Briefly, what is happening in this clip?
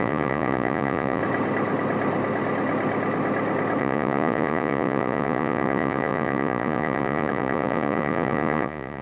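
Motorboat engine running steadily at speed.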